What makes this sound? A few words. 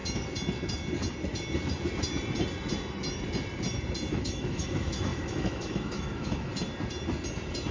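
commuter train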